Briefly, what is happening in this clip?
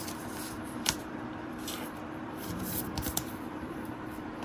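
Basketball trading cards being handled and flipped through one at a time: a few faint, soft flicks and taps of card stock, scattered.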